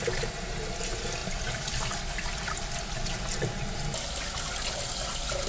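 Kitchen tap running into a bowl of water in a stainless-steel sink while hands rinse pieces of fish in the stream, with splashing and small clicks. The splash gets brighter about four seconds in.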